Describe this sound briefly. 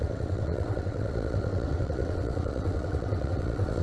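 Suzuki SV650's V-twin engine running steadily at low revs while the motorcycle rolls slowly, heard close up from the rider's seat.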